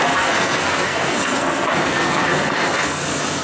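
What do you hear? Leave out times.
Caterpillar hydraulic excavator working concrete demolition rubble: its diesel engine runs steadily under clattering and knocking of debris.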